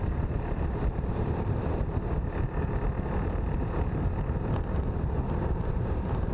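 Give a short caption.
Motorcycle engine running steadily at road speed, heard from on the moving bike, with wind rushing over the microphone.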